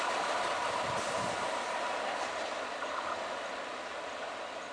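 Electric multiple unit local train running along a curve as it draws away, its wheel-on-rail noise fading steadily.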